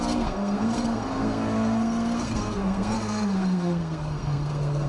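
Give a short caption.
Renault Clio F2000 rally car's naturally aspirated 2-litre four-cylinder engine, heard from inside the cabin, driven hard on a stage.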